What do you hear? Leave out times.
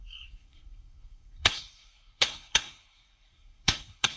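Shot timer's short start beep.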